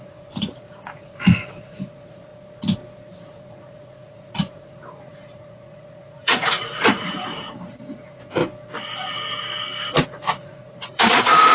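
A printer printing a shipping label. A few faint clicks come first, then mechanical whirring from about halfway. It is loudest in two runs near the end, each with a thin steady whine and a short break between them.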